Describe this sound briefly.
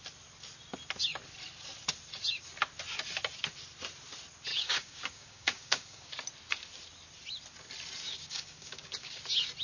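Bamboo poles and split-bamboo slats knocking and clattering as they are handled and fitted into a bamboo frame.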